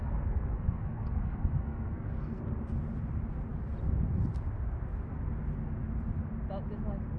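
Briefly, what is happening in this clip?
Wind buffeting the microphone in a steady low rumble, with faint voices in the background.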